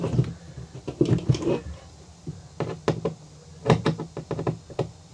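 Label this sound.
cordless screwdriver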